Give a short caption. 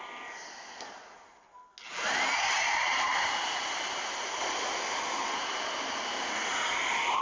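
Hair dryer blowing with a steady whirring hiss.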